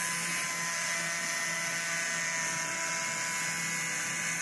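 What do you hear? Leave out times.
Angle grinder running steadily with a whine and hiss as it grinds titanium.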